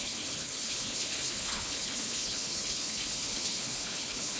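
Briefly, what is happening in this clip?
A steady hiss runs throughout, with a couple of faint light taps.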